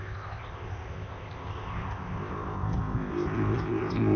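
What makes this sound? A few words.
bird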